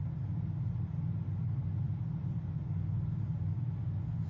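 A steady low rumble, even in level throughout.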